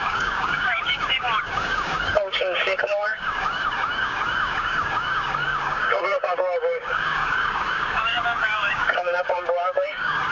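Police car siren in a fast yelp, about four to five rising-and-falling sweeps a second. It breaks off three times for about a second each while a voice comes through.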